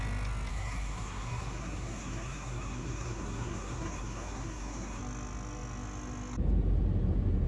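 Capsule espresso machine running its pump while it brews coffee into a cup: a steady hum with a noisy hiss. It stops abruptly after about six and a half seconds, and a car's low road rumble heard from inside the cabin takes over.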